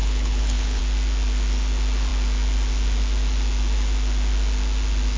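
Steady electrical hum with a strong low drone and a constant hiss, unchanging throughout; two faint clicks about half a second in.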